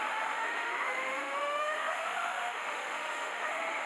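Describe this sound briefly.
Honda Hornet 250 motorcycle engine accelerating through the gears.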